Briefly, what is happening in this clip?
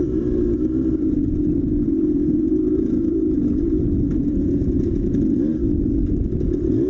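Dirt bike engine running hard, its pitch rising and falling over and over as the throttle is worked.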